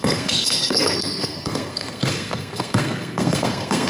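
Basketball dribbled hard on a hardwood gym floor: irregular bounces and footfalls. Sneakers squeak sharply from about half a second to a second in as the players drive to the basket.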